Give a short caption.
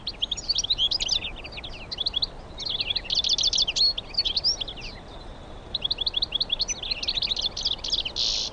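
Small songbirds singing fast, high twittering trills.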